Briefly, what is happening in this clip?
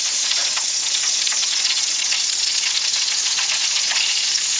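Steady sizzling hiss from pork ribs grilling over hardwood lump charcoal, with scattered small crackles and pops.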